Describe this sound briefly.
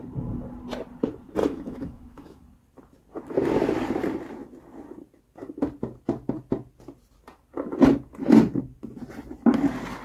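Hard plastic toy case and its toy doctor-kit pieces handled by hand.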